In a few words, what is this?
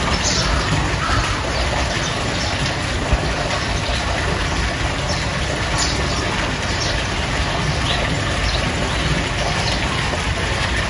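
bird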